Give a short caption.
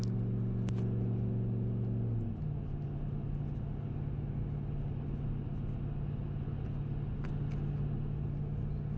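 2021 RAM 1500 TRX's supercharged 6.2-litre Hemi V8 pulling steadily while driving.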